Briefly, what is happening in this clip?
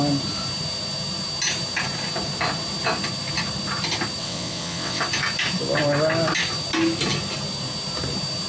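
Metal clicks and knocks as steel parts, a bar among them, are fitted back into the firebox of a Woodwarm Phoenix inset multi-fuel stove. The knocks are scattered.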